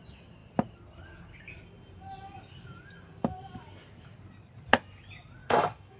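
Wooden rolling pin knocking sharply on a wooden rolling board four times while rolling over a stack of floured dough rounds; the last knock, about five and a half seconds in, is slightly longer. Faint birds chirp in the background.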